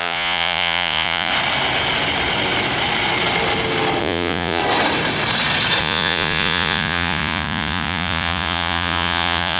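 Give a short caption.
Boeing 737-900ER's CFM56-7B turbofan engines at takeoff thrust.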